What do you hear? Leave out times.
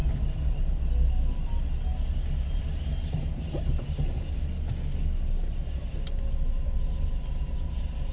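Steady low rumble of a car being driven through city traffic, engine and tyre noise.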